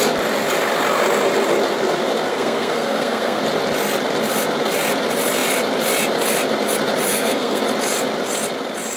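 Homemade wood lathe spinning a small wooden workpiece while a hand-held chisel scrapes and cuts into it: a steady rasping hiss, with quick scratchy strokes through the second half. The sound fades out near the end.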